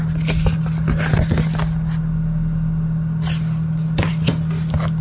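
Stiff printed art cards being handled and shuffled by hand: brief papery slides and light taps, the loudest a sharp tap about one and a half seconds in, and a few more near the end.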